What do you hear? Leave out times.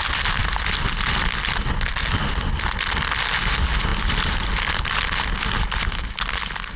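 Typhoon eyewall winds and driving rain beating on a small action camera: a loud, steady rush of wind rumble and rain hiss, full of small clicks from drops hitting the camera.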